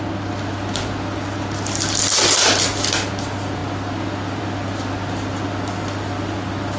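Topps trading cards being handled and shuffled in the hand, with a crinkly rustle about a second long near the middle and a faint click before it.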